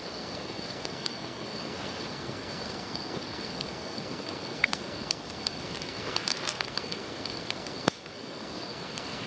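Steady hiss of rain falling, with scattered light ticks of drops and a thin, steady high-pitched tone running underneath.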